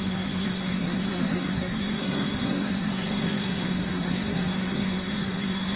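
A drone's electric motors and propellers running steadily, heard from its own onboard camera: a low hum with a thin high whine above it.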